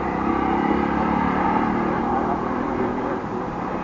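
Motorcycle engine running steadily while riding along a road, its faint even note under steady road noise.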